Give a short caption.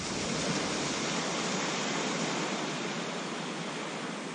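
Ocean surf breaking and washing up the beach, a steady rushing wash.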